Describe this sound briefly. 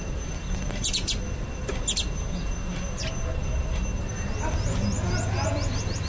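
Sparrows chirping faintly.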